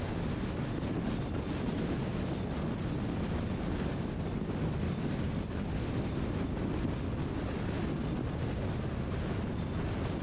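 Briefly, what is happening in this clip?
Steady road and wind noise from a car driving along a motorway, heavy in the low end.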